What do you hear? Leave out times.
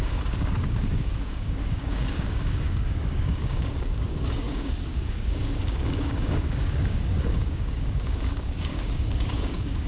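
Steady rumbling roar of wind over the camera microphone and tyres rolling on a dirt jump trail during a mountain bike descent, with a few sharp knocks from the bike over bumps and landings.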